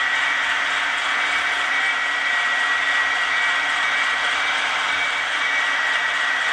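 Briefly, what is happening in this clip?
HO scale model train running past, a steady high whine over an even hiss, the sound of the model's motor and wheels rolling on the track.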